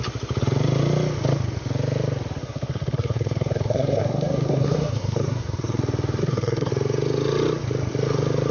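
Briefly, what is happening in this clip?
A steady low rumble of a waterfall pouring into its plunge pool.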